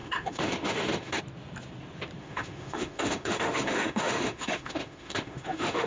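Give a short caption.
Cooking sounds at a steel kadhai of simmering aalu chole gravy.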